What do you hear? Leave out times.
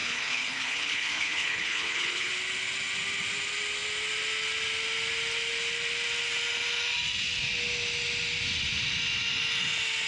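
Zip-line trolley pulleys running along a steel cable.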